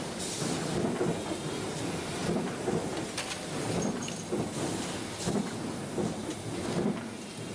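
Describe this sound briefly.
Automatic press making concealed-hinge parts, cycling in a steady rhythm.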